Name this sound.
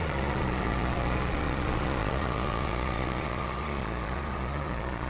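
tractor engine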